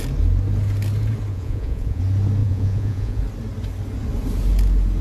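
Jeep Wrangler's engine running at low revs under a steady low rumble, heard from inside the cab; the throttle is eased on twice, each time for about a second.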